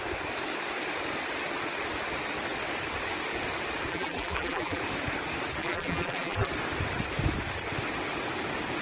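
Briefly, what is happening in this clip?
A shallow river running over a stony riffle: a steady rushing hiss of water. Irregular low gusts of wind buffet the microphone now and then.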